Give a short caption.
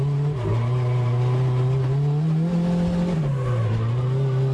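Turbocharged VW AP four-cylinder engine of a Chevette drift car, heard from inside the cabin, revved hard with its pitch climbing and falling again and again as the throttle is worked.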